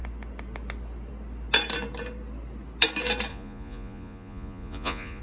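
Small toy cooking pot and lid being handled and set on a toy stove. A run of light clicks comes first, then two loud clanks with a short ring, then two softer knocks.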